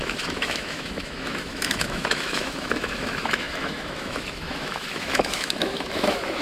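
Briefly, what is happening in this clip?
Mountain bike ridden over a dirt forest trail: tyres rolling over loose dirt and roots, the bike rattling and knocking over bumps, with a few harder jolts along the way.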